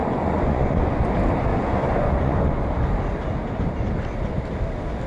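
Steady rumble of wind on the microphone and road noise from a bicycle riding along a city street, with traffic around it; slightly louder in the first half.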